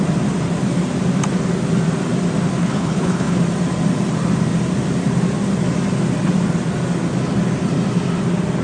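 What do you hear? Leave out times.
Steady low mechanical hum.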